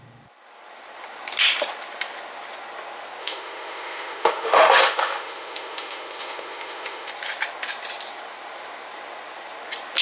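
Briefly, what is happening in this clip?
Cardstock and small craft tools being handled by hand: soft paper rustles with a few sharp clicks and taps.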